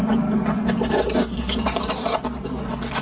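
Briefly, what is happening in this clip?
Close-miked eating of instant cup noodles: wet slurps of noodles, sips of broth from the paper cup, and chewing. These come as many short, irregular slurps and smacks.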